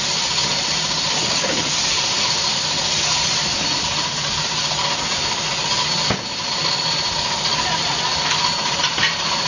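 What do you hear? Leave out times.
Gas-fired griddle with batter cooking on it, giving a steady hiss over a low hum.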